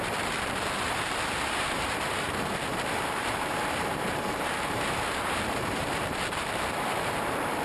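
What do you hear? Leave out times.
Steady rush of wind over a GoPro camera mounted on a Hobbyking Bixler RC plane in flight, with the drone of its electric motor and propeller mixed in.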